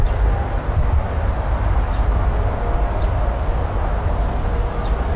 Srem, old slabbed road to the hospital - crickets, bells and ambulance
crickets and birds enjoying and mating on the summer morning, distant church bells, gentle wind, sliced with a ambulance springing out of the nearby hospital
12 August 2012, 11:02